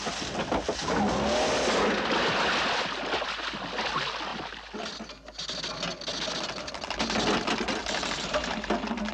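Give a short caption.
A Citroën 2CV's small engine running at steady revs.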